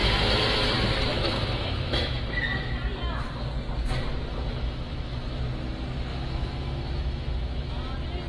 Beigan Township, Matsu Islands - Next to the airport
Next to the airport